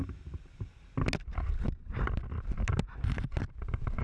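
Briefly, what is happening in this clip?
An alligator's jaws clamping on a small action camera. A heavy low rumble of the camera being jostled.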